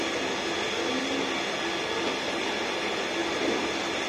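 A 0.5 HP electric water pump motor running steadily, with a constant whirring, rushing noise as it pushes water through the pipeline.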